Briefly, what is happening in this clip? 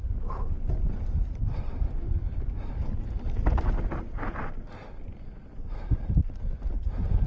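Wind buffeting the microphone as a Cube Stereo mountain bike rides fast down a dirt singletrack, with tyre rumble and the bike's chain and frame clattering over bumps. The clattering comes in bursts.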